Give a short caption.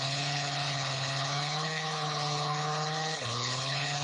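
Two-stroke chainsaw cutting into the trunk of a small teak tree near its base.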